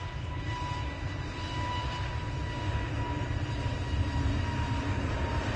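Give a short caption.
Jet aircraft engines running at takeoff power: a deep steady rumble with a high whine that slowly drops in pitch, growing gradually louder.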